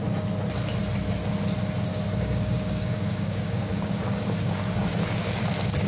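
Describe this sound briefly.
Hot oil sizzling as a folded maida puri deep-fries.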